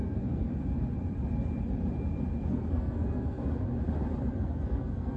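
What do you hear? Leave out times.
Semboku 9300 series electric train running at speed.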